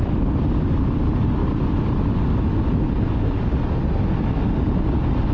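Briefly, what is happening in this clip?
Honda Shadow 750 ACE's V-twin engine riding along a road.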